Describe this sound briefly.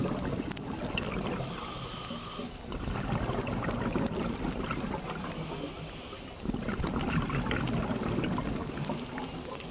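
Scuba diver breathing through a regulator underwater.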